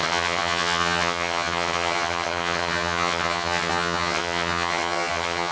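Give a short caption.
Helicopter in flight: a steady rushing rotor and engine noise that holds an even level throughout.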